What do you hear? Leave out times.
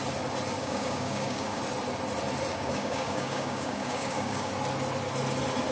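Rambak cracker slicing machine, its 1/4 HP electric motor spinning a steel disc blade.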